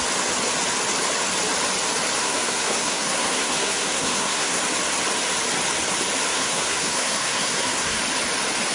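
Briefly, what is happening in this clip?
Small waterfall cascading down smooth rock into a pool: a steady rush and splash of falling water.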